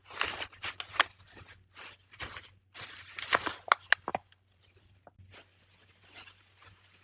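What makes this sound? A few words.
plastic wrap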